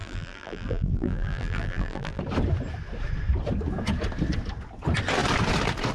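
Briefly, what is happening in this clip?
Wind rumbling on the microphone with a few scattered knocks as a fish is handled.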